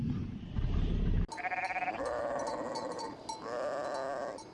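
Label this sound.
alpaca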